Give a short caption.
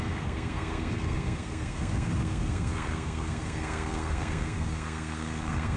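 Cessna 152's four-cylinder Lycoming piston engine and propeller running at low taxi power, heard from outside the aircraft.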